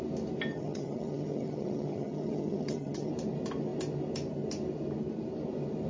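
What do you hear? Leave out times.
Hand hammer striking hot steel on an anvil: a couple of separate blows.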